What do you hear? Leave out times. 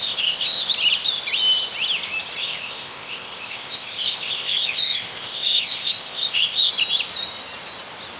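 Many small birds chirping and singing together, a continuous stream of quick, high, overlapping notes over faint outdoor background noise.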